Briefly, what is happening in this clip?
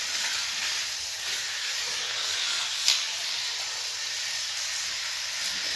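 Battery-powered toy train engine running along plastic track.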